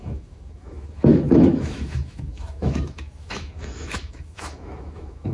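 Soft lard shortcrust dough being pressed and patted into a ball by hand on a floured wooden worktop: two heavy thuds about a second in, then lighter separate pats and taps.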